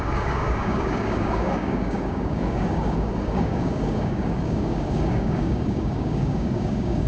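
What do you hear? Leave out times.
LRT-1 light rail train arriving at an elevated station.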